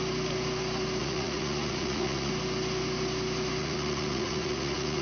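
Bee vacuum running steadily, its hose drawing bees out of the colony; a constant motor whine at one steady pitch, with no change in speed.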